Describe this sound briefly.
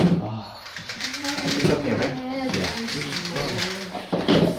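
Plastic 3x3 speed cubes being turned fast, a dense rapid clicking rattle, with sharp knocks as cubes are handled and set down on the timer mats. Low talk murmurs underneath.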